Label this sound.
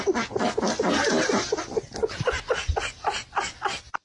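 laughter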